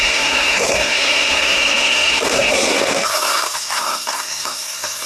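Electric blender blending ripe bananas: the motor spins up with a rising whine and runs steadily, louder about half a second in and again just before the whine cuts out about two and a half seconds in.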